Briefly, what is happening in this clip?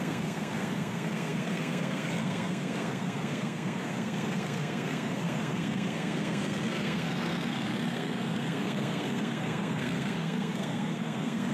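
Several go-kart engines running together as the karts race around the track, a steady, unbroken drone that swells and eases slightly as they pass.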